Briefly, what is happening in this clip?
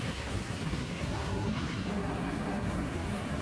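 Wind buffeting the camera microphone on a moving bike: a steady, loud low rumble of rushing air, with no engine note.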